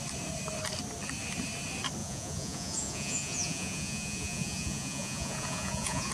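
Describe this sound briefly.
Outdoor ambience: a steady low rumble under thin, steady high tones.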